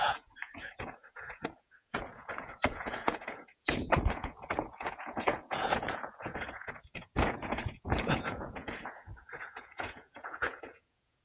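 Electric mountain bike rattling and knocking as it rolls over rough dirt trail, in uneven bursts of clatter with brief lulls.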